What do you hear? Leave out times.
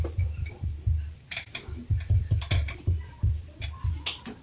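Dull, quick thumps and clicks of hands working balls of roti dough at a plate.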